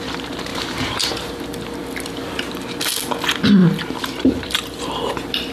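Close-miked eating: chewing and biting into bread and crab meat, with scattered small clicks and taps. A brief hummed sound from one of the eaters comes about three and a half seconds in, over a faint steady hum.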